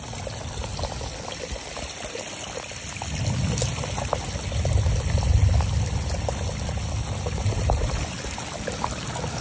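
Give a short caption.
Storm water running steadily out of the mouth of a 6-inch SDR35 PVC drainage discharge pipe: the runoff from the roof downspouts and French drain flowing freely out of the system after rain.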